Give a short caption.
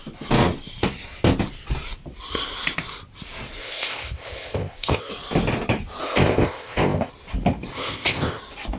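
Handling noise from a phone being moved about: irregular rustling, fabric brushing over the microphone, and knocks.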